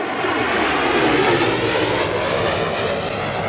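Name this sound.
car exhaust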